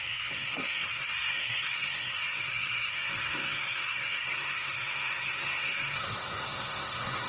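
Spiced onion-tomato masala sizzling and simmering in a pan just after a splash of water was added: a steady hiss that eases a little about six seconds in, with a light tap about half a second in.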